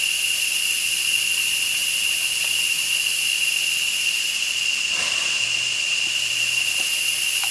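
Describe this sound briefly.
Steady, high-pitched drone of insects calling, one unbroken tone with a hiss above it.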